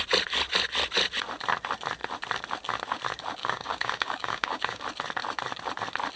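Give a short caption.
Bow drill for friction fire-lighting: a wooden spindle spun by a cord bow, grinding in a charred hole in a wooden fireboard with rapid, even back-and-forth strokes.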